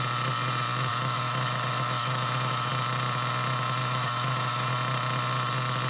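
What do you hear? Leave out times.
Small two-stroke nitro glow engine of an RC car, with its low-speed needle richened back out.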